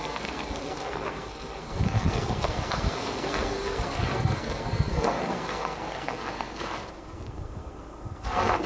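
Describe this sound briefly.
Wind buffeting the microphone.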